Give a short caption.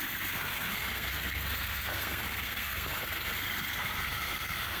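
Water splashing and churning as a flock of American white pelicans feeds together on crappie, the birds dipping and thrashing at the surface.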